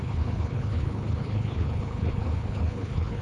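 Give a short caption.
1996 Honda Civic's four-cylinder engine idling steadily with the air conditioning switched on, during a refrigerant (Freon) recharge.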